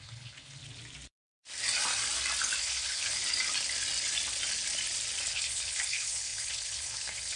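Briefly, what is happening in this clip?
Besan-coated fish pieces deep-frying in hot oil in a wok, a steady sizzle.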